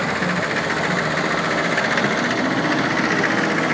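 Small vintage tractor engine running steadily at low speed, pulling a parade float at walking pace.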